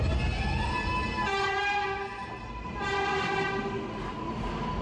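New York City subway train sounding its horn twice, about a second each, over the low rumble of the train and a high whine that rises over the first second and then holds steady.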